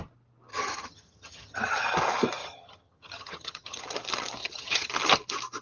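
Plastic bag crinkling and rustling in irregular bursts as a slabbed, CGC-graded comic is handled in it.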